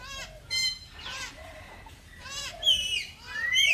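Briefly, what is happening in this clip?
Long-tailed macaques calling: a string of short, high-pitched squeaks and chirps.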